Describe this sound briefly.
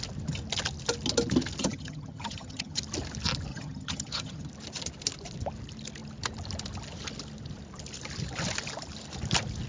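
Wind and sea water around a small outrigger fishing boat, a steady low rumbling hiss, with scattered sharp clicks and taps from hands working a handline and baiting the hook.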